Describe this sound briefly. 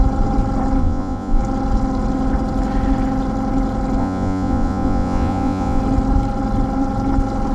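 Boat motor running steadily, a constant hum over a low rumble.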